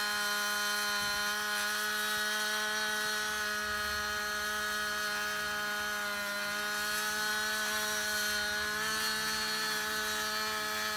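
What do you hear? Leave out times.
Chainsaw running at full throttle while cutting into the trunk of a dead tree.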